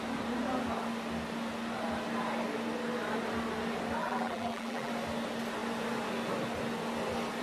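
Steady machine hum holding one low tone, like a fan or motor running, with faint voices in the background.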